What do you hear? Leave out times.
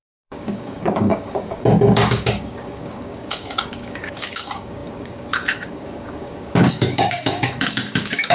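A few knocks and taps of eggs being cracked into a stainless steel mixing bowl.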